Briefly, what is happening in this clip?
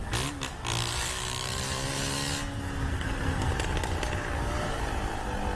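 Motorcycle engine heard from the rider's seat while riding, its pitch rising and falling again and again as the throttle is worked through the gears.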